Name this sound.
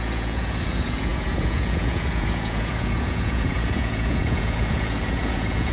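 tractor engine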